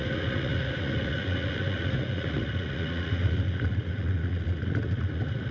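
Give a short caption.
Car driving along snow- and slush-covered roads: a steady low rumble of engine and tyres, with a faint constant whine.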